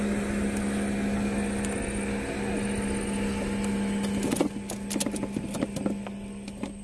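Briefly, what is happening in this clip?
A boat engine running steadily.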